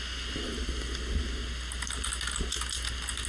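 Computer keyboard typing, faint: a quick run of keystrokes starting about one and a half seconds in.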